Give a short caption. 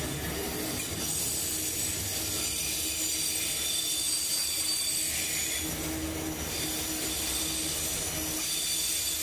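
Heavy freight train of covered wagons rolling past close by, with a steady rumble of wheels on rail. High-pitched wheel squeal comes and goes over it.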